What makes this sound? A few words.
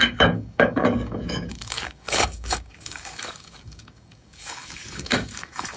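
slime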